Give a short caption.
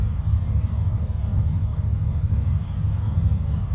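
Steady low rumble of wind buffeting the microphone, with distant combines and farm machinery running faintly underneath.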